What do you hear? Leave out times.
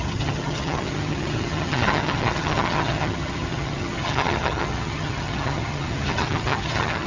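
Heavy rain heard from inside the cabin of a moving Maruti Suzuki Alto K10: rain hissing on the roof and windscreen over a steady low engine and tyre hum on the wet road. The hiss swells louder several times.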